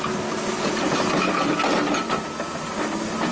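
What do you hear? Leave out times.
Mini excavator running steadily while its bucket digs through wet soil, with a few sharp knocks and scrapes from the bucket.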